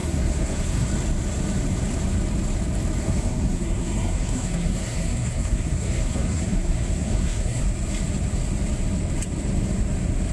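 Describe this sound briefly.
Vehicle driving on a gravel road, heard inside the cabin: a steady low rumble of engine and tyres on gravel.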